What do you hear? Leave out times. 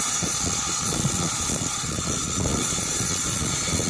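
Harbor Freight tile saw running with a steady high whine.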